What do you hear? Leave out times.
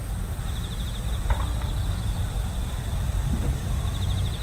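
Rural outdoor ambience: a steady low rumble.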